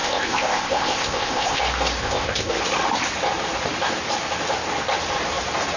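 Steady rain falling on a flooded concrete patio and lawn, with many sharp single drops splashing into a shallow puddle over a clogged drain.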